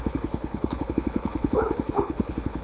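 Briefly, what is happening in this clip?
Honda XR250 Tornado single-cylinder four-stroke engine idling through an aftermarket exhaust with a steady, even beat.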